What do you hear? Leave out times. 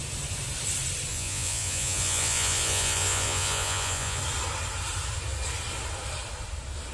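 Twin jet engines of a Citilink Airbus A320 spooling up for the takeoff roll.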